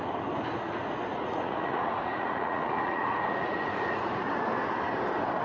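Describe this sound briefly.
Delta Airbus A319 on final approach with gear down: the steady roar of its twin jet engines.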